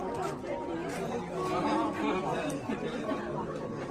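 Background chatter of many people talking at once, overlapping conversations with no single voice standing out.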